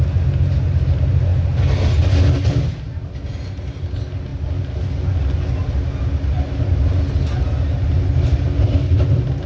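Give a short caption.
Nathan K5LA five-chime horn on a GE Dash 8-32BWH locomotive sounding two long blasts and a short one, the opening of a grade-crossing signal.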